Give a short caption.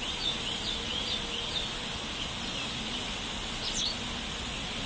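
A bulbul chirping.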